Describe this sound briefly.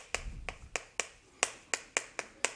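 Chalk writing on a chalkboard.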